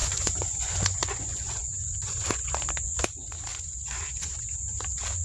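Footsteps crunching through dry leaf litter and twigs in forest undergrowth, with scattered sharp snaps, over a steady high-pitched insect drone.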